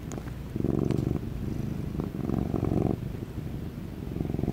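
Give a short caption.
Black-and-white domestic cat purring close to the microphone.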